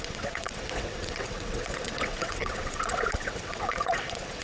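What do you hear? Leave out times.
Water heard with the microphone under the surface.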